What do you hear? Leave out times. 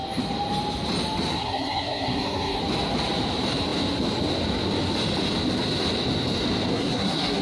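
JR West electric train running along the platform.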